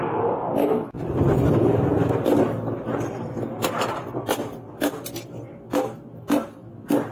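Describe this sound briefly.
A hand hammer forging red-hot leaf-spring steel on a steel post anvil.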